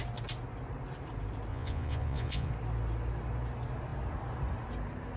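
Self-adjusting wire strippers clicking as they grip and bite into a battery cable's insulation, with a few sharp clicks (the loudest about a quarter second, half a second and two seconds in) over a low steady hum.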